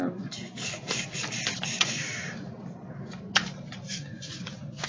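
Tarot cards shuffled by hand: a run of quick soft clicks and rustles as the cards slap together, dense for the first few seconds and sparser after.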